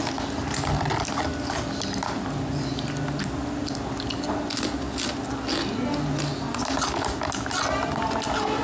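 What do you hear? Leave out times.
A cat chewing and biting crunchy tortilla chip pieces: an irregular run of crisp crunches.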